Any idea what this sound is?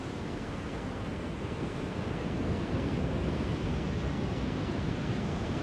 Soundscapes > Other
Puerto ventanas mar y termoelectricas
360 degrees soundscape of Puerto Ventanas, next to the sea with a thermoelectric plant.
america, Chile, field, Machinery, recording, Sea, south, Valparaiso